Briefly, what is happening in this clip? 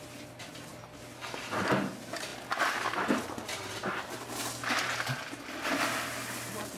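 Gravel clattering and rattling in a plastic bucket.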